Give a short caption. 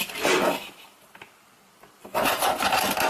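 Handling noise from putting together a foam-board toy car: plastic wheels being pushed onto their axles, with irregular bursts of rubbing and scraping of foam board and plastic parts and scattered clicks.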